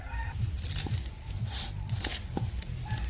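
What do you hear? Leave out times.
A chicken calling.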